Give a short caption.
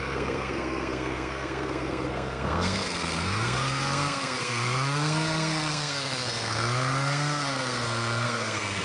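Craftsman gas-powered pole trimmer engine idling steadily.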